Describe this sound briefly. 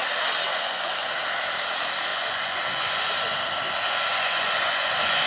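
Large turbine-powered RC scale EC-120 helicopter in flight: the model gas turbine's steady high whine over the rotor noise. It grows louder as the helicopter passes close and the pitch sweeps with the pass.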